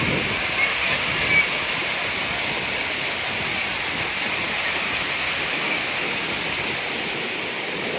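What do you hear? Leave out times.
Waterfall: water falling steadily, a continuous even hiss.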